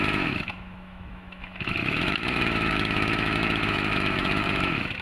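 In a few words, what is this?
brush cutter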